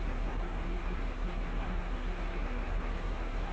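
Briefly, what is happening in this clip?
Large diesel bus engine idling steadily, a constant low hum with even mechanical noise over it.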